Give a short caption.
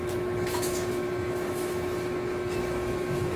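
A steady machine hum with a held tone runs under light, scattered clicks and mouth noises of people chewing food and handling a plastic bottle at a table.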